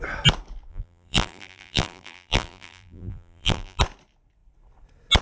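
Seven 9mm shots from a Glock 17 MOS pistol, fired at irregular intervals. Most are about half a second to a second apart, with a quick double near four seconds in, as the shooter works through targets in a USPSA stage.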